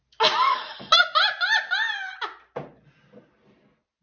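A woman laughing: a sudden loud outburst, then a quick run of high-pitched 'ha' pulses lasting about two seconds, trailing off with a couple of short clicks.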